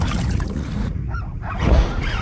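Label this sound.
water splash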